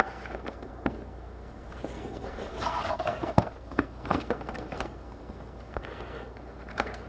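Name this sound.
plastic packaging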